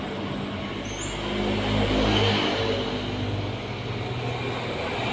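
Motor vehicle engine passing at a distance: a steady low hum that swells about one and a half to two and a half seconds in and then fades. A single brief high chirp about a second in.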